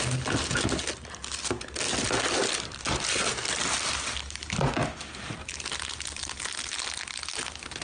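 Thin plastic packaging bags crinkling and rustling as boxed accessories are handled and pulled out of a cardboard box, with a few sharp knocks along the way.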